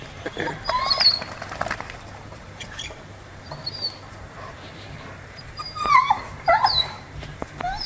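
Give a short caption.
Bully kutta dog whining in short rising and falling whimpers at intervals, fairly faint, over a low steady hum.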